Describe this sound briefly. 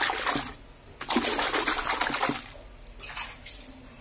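Water pouring into a plastic tub of soapy washing water, raising suds, in two long pours with a short break between them.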